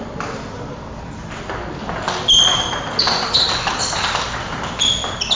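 Table tennis balls clicking off bats and tables during rallies on several tables. The first two seconds are fairly quiet, then from about two and a half seconds in comes a quick, irregular run of sharp pings.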